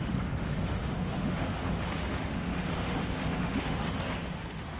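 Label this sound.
ship engine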